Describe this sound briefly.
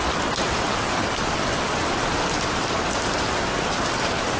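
Steady rain falling, an even hiss with a few sharper drop ticks now and then.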